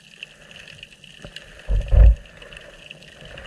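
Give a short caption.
Underwater sound picked up by a GoPro in its housing: a faint steady hiss full of small crackles and ticks.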